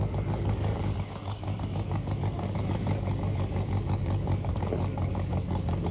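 A vintage racing car's engine running at low revs as the open car rolls slowly along, with a loud, steady pulsing exhaust beat.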